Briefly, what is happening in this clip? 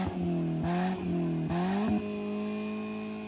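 Nissan Versa's four-cylinder engine running at high revs.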